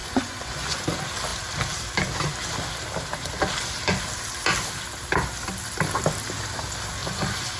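String beans sizzling in hot oil in a pot while a wooden spatula stirs them, with irregular sharp knocks of the spatula against the pan; the loudest knock comes a little before the middle.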